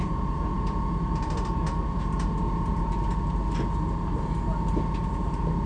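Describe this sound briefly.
Inside a standing Stadler DOSTO double-decker electric train: a steady high whine from its onboard electrical equipment over a low rumble.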